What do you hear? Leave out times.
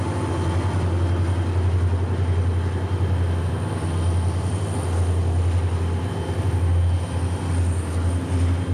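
Train passing, a loud steady low rumble with rail noise.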